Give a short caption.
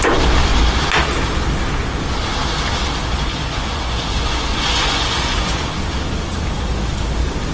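Rain falling and dripping off a roof edge.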